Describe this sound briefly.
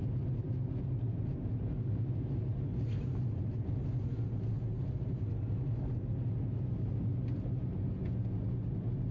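Steady in-cabin drone of a 2002 Volkswagen Jetta TDI under way, its 1.9-litre four-cylinder turbodiesel and road noise heard from inside the car.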